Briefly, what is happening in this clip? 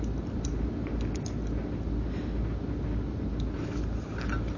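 Steady low room hum with a few faint, short ticks scattered through it.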